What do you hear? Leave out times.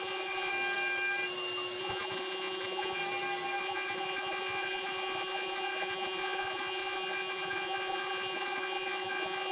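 CNC router spindle running with a steady high whine while its bit mills a round pocket into a wooden cutting board, with the rough noise of the cut.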